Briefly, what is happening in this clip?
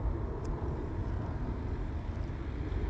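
Airbus A321 airliner's jet engines running as it rolls along the runway for takeoff.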